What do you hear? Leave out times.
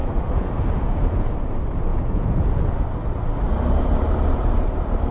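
Steady engine and road noise from a moving vehicle, with a low rumble throughout.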